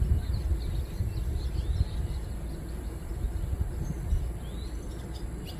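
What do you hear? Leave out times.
Outdoor ambience under an approaching summer thunderstorm: a low, uneven rumble that swells and fades, with birds chirping now and then throughout.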